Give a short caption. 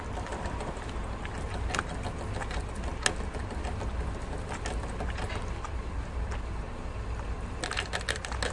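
Prairie dog drinking from a cage water bottle's metal sipper spout: irregular small clicks and ticks as its tongue works the spout, a few sharper ones among them, over a low steady hum.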